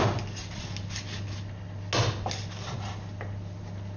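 Heavy chops of a large kitchen knife through a rabbit carcass onto a cutting board, while the rabbit is being jointed: one near the start and another about two seconds later, followed by a lighter knock. A steady low hum runs underneath.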